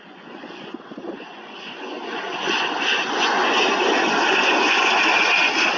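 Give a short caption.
An ATR 72 twin-turboprop airliner passes close on landing, just above the runway.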